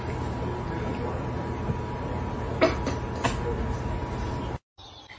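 Steady background room noise with a faint constant hum, broken by two short faint sounds about two and a half and three seconds in. Near the end it gives way to a quieter background.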